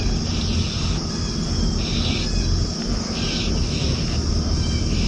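Insect chorus of crickets: a steady high-pitched chirring, with a louder rasping insect call repeating about every second and a half, over a faint low rumble.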